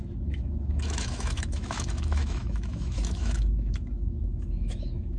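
Sandwich wrapping paper crinkling and rustling as a burger on it is handled, with small irregular clicks and rustles.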